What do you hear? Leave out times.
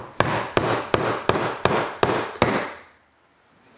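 A mallet striking a leather hole punch, driving it through three layers of latigo leather on a plastic cutting board.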